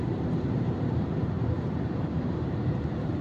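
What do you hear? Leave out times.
Steady road and engine noise inside the cabin of a moving car, with muffled voices at times.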